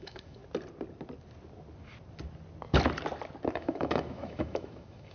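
Hard plastic clicks and knocks as the yellow lock gates of an AquaPlay toy canal system are lifted out of and slotted into the plastic channel. Scattered light clicks, then a flurry of knocks about two and a half seconds in, the first of them the loudest.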